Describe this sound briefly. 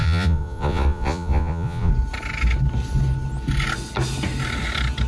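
Felt-tip dry-erase marker drawn across a glass plate in short strokes: a soft rubbing hiss that comes and goes, with a few light clicks of the tip against the plate.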